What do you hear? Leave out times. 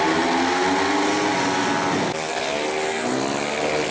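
Several racing underbone motorcycles revving hard as they pass in a group, their small engines overlapping. The pitch repeatedly climbs and falls with throttle, gear changes and passing.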